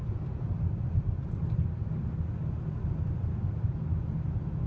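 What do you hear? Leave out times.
Steady low rumble of a car being driven slowly, heard from inside the cabin.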